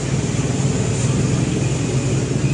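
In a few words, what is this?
traffic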